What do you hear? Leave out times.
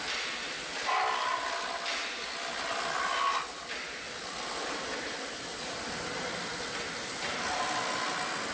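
4-axis CNC foam router's high-speed spindle and cutter milling EPS foam.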